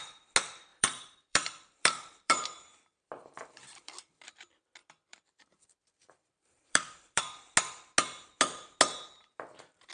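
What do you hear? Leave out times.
Hammer blows on a steel driver wedged between a Ford Transit rear hub and brake disc, knocking the hub out of the disc. Each blow rings metallically.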